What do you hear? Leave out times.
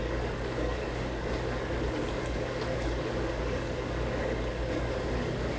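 Steady mechanical hum with a constant whooshing noise, and a few light clicks.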